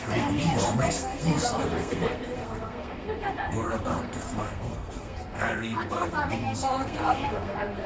Taiga, Linnanmäki, Helsinki, Finland - Queue for Taiga -roller coaster
Sounds from the queue of launched roller coaster 'Taiga' in Linnanmäki amusement park, Helsinki. Zoom H5, default X/Y module.